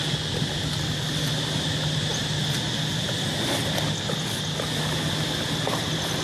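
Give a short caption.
Steady insect chorus, an even high-pitched buzz, over a low steady hum.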